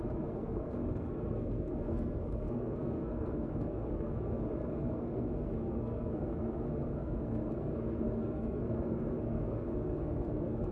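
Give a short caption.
Car cruising on an expressway, heard from inside the cabin: a steady low rumble of tyre and engine noise with a constant hum underneath.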